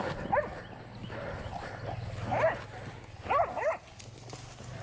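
Hog-hunting dogs barking at a wild hog: one bark about half a second in, another near the middle, then a quick run of three barks past three seconds.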